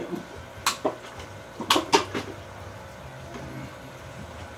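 Hard plastic pieces of a Sky High Bridge Jump toy train set clacking together as they are fitted onto its tower: a few sharp clicks, two about a second in and two more about two seconds in.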